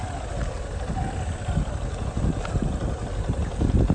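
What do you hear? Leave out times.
Off-road vehicle engine running as it drives over rough grassy ground, with heavy rumble and jolting.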